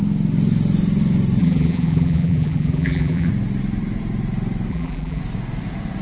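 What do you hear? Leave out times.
Steady low electrical hum from the PA mixer setup, a drone of several evenly spaced low tones. The presenter puts it down to the system running on an inverter during a power cut.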